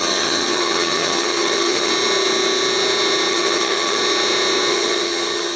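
Three-phase gear motor running steadily under a variable frequency drive: a low hum with a high, steady whine above it. It fades out near the end.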